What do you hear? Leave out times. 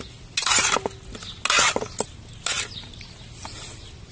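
Brass pestle pounding in a brass mortar, crushing herbs and green fruit.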